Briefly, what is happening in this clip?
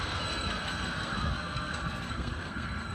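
The AXI HC-150 fuel polishing system's pump running steadily at low speed, about 12 Hz on its variable frequency controller, circulating diesel at about 30 gallons a minute while the system primes. A steady hum with a thin, steady high whine over it.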